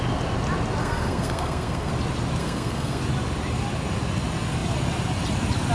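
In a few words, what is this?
bus engine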